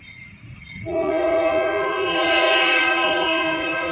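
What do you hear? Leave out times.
Diesel freight locomotive's air horn sounding four long blasts as it approaches a grade crossing, the last blast the loudest as the train nears. Between blasts the locomotive's diesel engine rumbles low.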